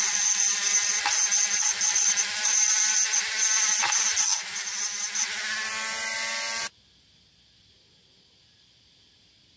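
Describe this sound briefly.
Small handheld electric tool running in two long spells, each ending abruptly, with a steady motor whine. It is cleaning white corrosion off the brass terminals of a 1977 Chevrolet 454 distributor cap.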